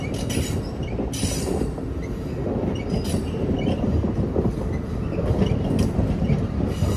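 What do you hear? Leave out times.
Amtrak Silver Meteor passenger cars rolling past on curved track: a steady rumble of steel wheels on rail.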